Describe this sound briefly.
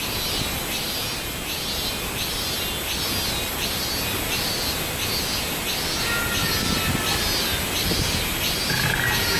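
Robust cicada (minminzemi, Hyalessa maculaticollis) singing from the tree.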